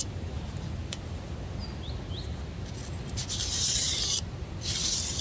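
Knife blade being drawn across 800-grit sandpaper. There is a short scraping stroke right at the start, then a pause of about three seconds, then two more strokes close together near the end.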